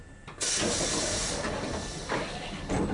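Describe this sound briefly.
Kotoden 1070-series electric train standing at a stop, letting off compressed air.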